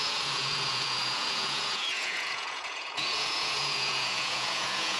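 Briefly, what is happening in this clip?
Circular saw plunge-cutting through the wooden face of a sink-base cabinet along a clamped guide.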